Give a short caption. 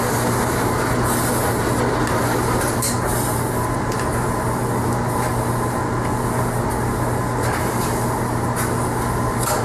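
A steady low hum and rushing noise running on evenly, with scattered light ticks, under the wet scraping of a steel plane blade being honed by hand on a 12,000-grit waterstone.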